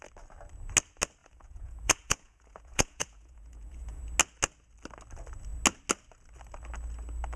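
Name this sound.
air rifle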